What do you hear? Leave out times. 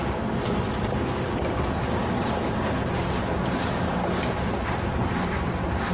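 Footsteps crunching on gravel.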